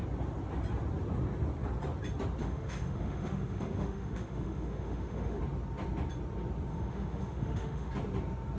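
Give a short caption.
A Hankyu commuter train running, heard from inside the car: a steady rumble of wheels on rail, broken by irregular clicks over rail joints.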